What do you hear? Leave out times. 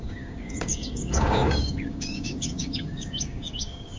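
Birds chirping over a steady outdoor background.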